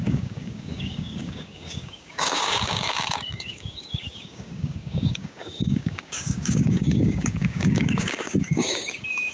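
Footsteps on a dry dirt and gravel bank, with the rubbing and knocking of a hand-held phone being carried, and a brief rush of rustling about two seconds in.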